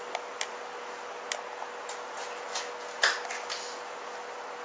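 Steady hum of kitchen machinery with one held tone, under scattered light taps and clicks of a knife and a green apple being handled on a plastic cutting board, one sharper knock about three seconds in.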